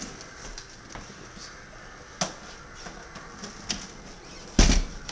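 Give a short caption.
Irregular knocks and clicks of an old refrigerator's plastic bins and shelves being handled.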